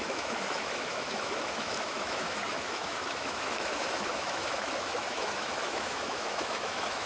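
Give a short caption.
Forest stream in spate after heavy downpours, rushing and churning over a low step in white water: a steady rush with occasional sharper splashes.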